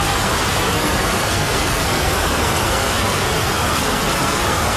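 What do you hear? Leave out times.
Loud, steady static-like noise with no words or tune standing out, the sound of a great many video soundtracks layered and played at once.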